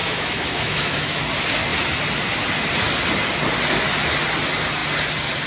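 Machinery of a refrigerator crushing and sorting line running: an even, steady noise with a low hum underneath, starting to fade near the end.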